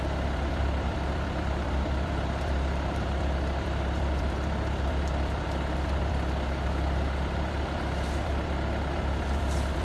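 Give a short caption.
Skid steer loader's engine running steadily with a tree spade attachment fitted, a constant low drone.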